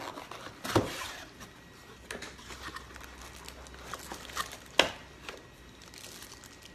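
A cardboard RouterBOARD box is being opened by hand: flaps folding back, and the plastic-bagged device inside being handled and lifted out with plastic crinkling. Several sharp knocks and taps are heard, one about half a second in and the loudest about four and a half seconds in.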